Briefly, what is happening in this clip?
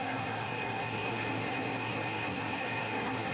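Steady cabin hum of an American Airlines MD-80 (Super 80) taxiing, its rear-mounted Pratt & Whitney JT8D turbofans at low power.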